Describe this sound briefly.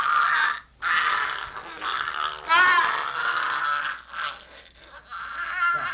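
People screaming and shrieking while they grapple.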